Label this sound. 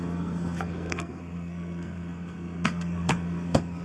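toy phone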